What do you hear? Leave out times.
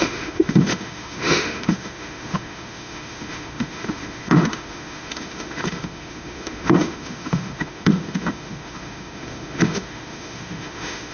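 A cat clawing and tearing at a cardboard box from outside, working at a hole in its top: scratchy rustling of cardboard with about five sharp knocks on the box.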